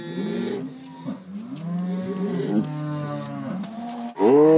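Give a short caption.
Several calves mooing and bawling in overlapping calls.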